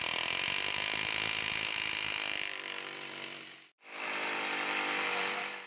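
Electric hammer drill boring into a ceramic-tiled concrete floor, running steadily, then easing off about two seconds in. After a short break it drills again for about two seconds and cuts off suddenly.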